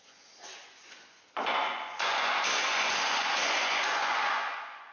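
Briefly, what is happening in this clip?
Hammer blows on a steel driver set on a U-joint bearing cup in a driveshaft yoke, each with a metallic ring.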